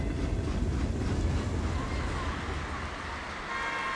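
Passenger train running along the tracks: a steady low rumble with rolling noise.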